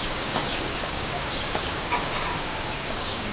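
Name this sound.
chicken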